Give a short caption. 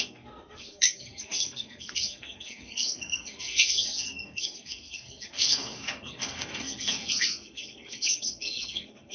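Small pet parrots chirping: many short, high chirps in quick succession, now single, now bunched into brief chattering clusters.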